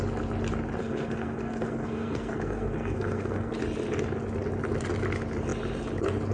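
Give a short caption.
Chicken simmering in a large metal pot, with a metal spoon scraping and knocking against the pot as the pieces are turned over, a couple of sharper knocks among the small clicks. A steady low hum runs underneath.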